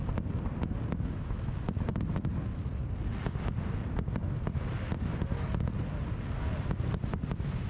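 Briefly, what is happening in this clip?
Fireworks display: a rapid, irregular series of sharp bangs and crackles from aerial shells bursting, over a constant low rumble.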